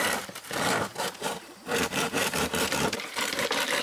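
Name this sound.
saw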